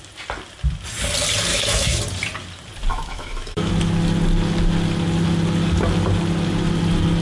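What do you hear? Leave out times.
Curry sizzling softly in a nonstick pan, with a couple of light taps.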